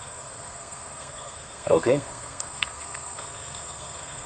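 Insects trilling steadily, one high unbroken tone. Just after a short spoken word come a few faint clicks as a dog licks and eats yucca flowers from a hand.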